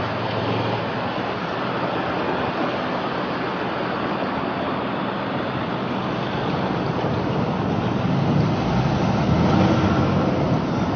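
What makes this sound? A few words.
passenger train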